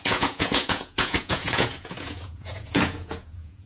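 A deck of oracle cards being shuffled and handled: a quick run of card clicks and flicks for about two seconds, then a single sharper click about three seconds in as a card is drawn.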